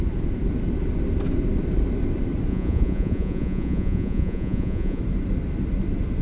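Cabin noise of a Boeing 737-800 from a window seat over the wing: a steady low rumble from its CFM56 engines and the rolling airframe as the aircraft taxis onto the runway.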